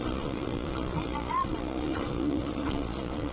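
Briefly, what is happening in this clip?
Express train's LHB passenger coaches rolling past on steel rails, a steady rumble broken by sharp clacks of wheels over rail joints at irregular intervals.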